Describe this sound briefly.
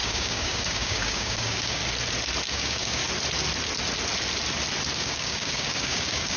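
Steady heavy rain falling on a street, lawn and parked cars, an even hiss flecked with the ticks of drops hitting close by.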